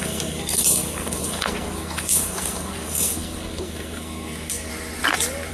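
A handful of sharp cracks and knocks, about six, the loudest a little past two seconds in, as branches and twigs are snapped and struck with a hooked pole up in a tree. A steady low motor hum runs underneath.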